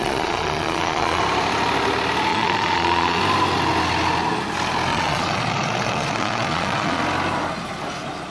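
New Holland (Fiat) 480 tractor's three-cylinder diesel engine running steadily while manoeuvring a loaded trolley, easing off and growing quieter near the end.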